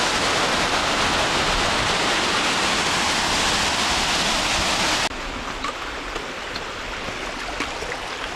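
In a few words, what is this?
water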